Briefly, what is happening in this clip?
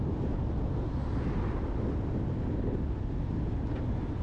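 A car driving on an open road: steady low road and engine noise with wind rushing, swelling briefly a few times.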